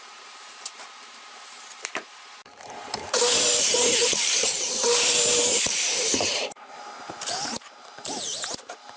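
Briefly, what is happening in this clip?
Workshop tool work: several loud runs of a power tool.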